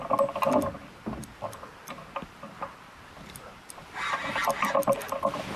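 Fishing reel clicking in uneven runs while a hooked fish is played and reeled in, with scattered sharp ticks and light knocks.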